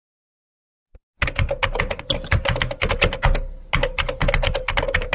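Computer keyboard typing: a fast run of keystroke clicks starting about one and a half seconds in, with a brief pause in the middle.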